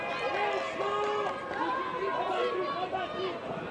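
Several distant voices calling out and chattering across an outdoor playing field, overlapping shouts from players and the sideline.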